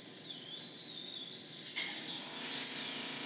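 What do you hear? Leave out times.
Wild birds chirping and singing, with many short rising and falling calls.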